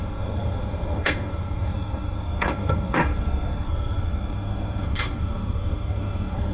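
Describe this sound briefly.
A few short, sharp clicks and knocks of kitchen containers being handled and set down on the counter beside a stainless steel pot, over a low steady hum.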